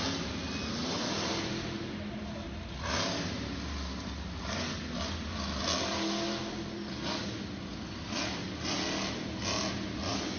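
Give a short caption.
Monster truck engine running loud and revving up and down.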